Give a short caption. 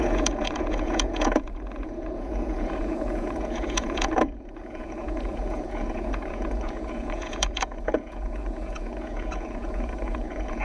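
Mountain bike riding on an asphalt road: a steady rush of wind noise and tyre hum, with several sharp knocks and rattles from bumps.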